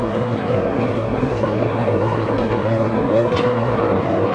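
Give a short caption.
Minatomirai Line subway train running through its underground tunnel, heard from inside the carriage: a steady rumble with a constant hum.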